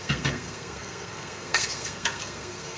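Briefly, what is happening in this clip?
Chicken masala sizzling in a large metal pot while a spatula stirs it, with a steady frying hiss.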